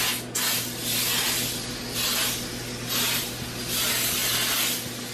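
Aerosol can of foaming oven cleaner spraying with a hiss, first in one continuous spray and then in a string of short bursts about a second long.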